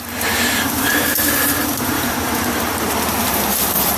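A steady low background hum with a few sharp clicks and taps.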